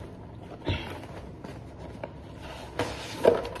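A cardboard box being opened by hand: a knock about a second in, then cardboard rubbing and sliding as the lid comes off the foam insert near the end.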